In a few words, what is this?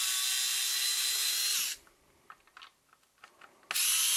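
electric screwdriver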